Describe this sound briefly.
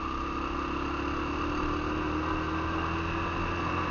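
Motorcycle engine running while riding, its pitch climbing slowly as the bike gathers speed.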